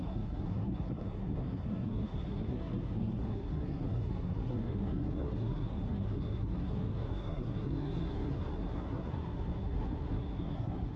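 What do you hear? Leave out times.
Car driving steadily along an open road: constant road and wind noise with a thin, faint high whine over it.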